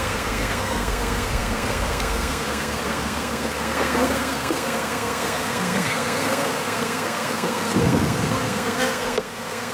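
Many honeybees flying around an opened beehive, a steady dense buzzing hum; they are stirred up by the hive being opened and its frames moved. A couple of light knocks sound near the end.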